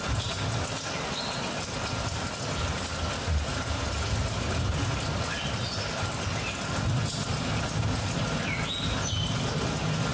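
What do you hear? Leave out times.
Ambient soundscape accompanying a stage dance: a steady rushing, water-like noise with uneven low rumbles underneath and a few short high chirps scattered through it.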